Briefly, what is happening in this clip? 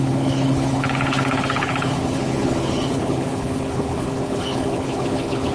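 A woodpecker drumming.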